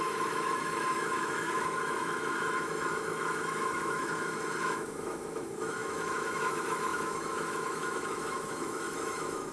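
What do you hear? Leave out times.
A small power tool running steadily, its motor whine over the rasping of balsa wood being worked.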